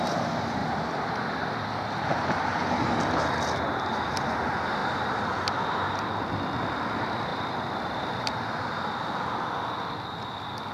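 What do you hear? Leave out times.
Distant road traffic: a steady rushing noise that swells and fades as vehicles pass, with a thin steady high tone over it.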